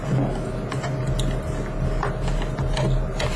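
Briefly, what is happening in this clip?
Scattered light clicks and taps of hands and a small screwdriver on a laptop's plastic bottom case and memory access cover, over a faint steady hum.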